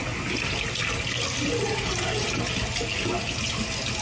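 Kitchen tap running steadily into a sink as hands are rinsed under it.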